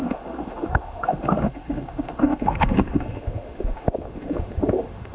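River water sloshing and gurgling around a camera held at the waterline and dipping in and out of the current, with irregular splashes and knocks throughout.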